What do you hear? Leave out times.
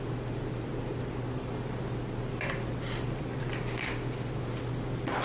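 Milk poured from a bottle into a ceramic bowl, a soft splashing trickle of liquid over a steady background hum.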